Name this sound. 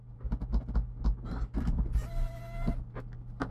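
electric screwdriver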